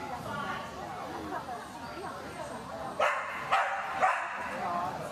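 Dog barking repeatedly over people's voices, with a quick run of sharp barks a little past halfway.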